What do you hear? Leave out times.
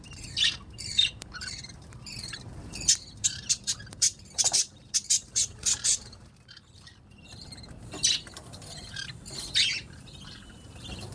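Lovebirds chirping and squawking: a rapid, almost unbroken string of short, sharp, high-pitched calls with a few brief lulls.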